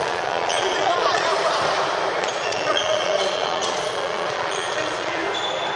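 Busy badminton hall: scattered racket strikes on shuttlecocks and brief sneaker squeaks on the court floor from several courts, over a steady wash of distant chatter, echoing in the large hall.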